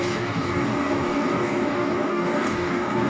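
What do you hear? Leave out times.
Large-format flex banner printer running, its print-head carriage travelling along the rail, giving a steady mechanical hum with a few faint clicks.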